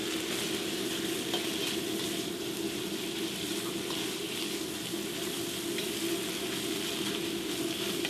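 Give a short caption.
Beef slices sizzling in hot oil in a wok over a high-flame burner, a steady, even frying noise with the burner's rush beneath it. Now and then a metal ladle ticks against the wok as the beef is stir-fried.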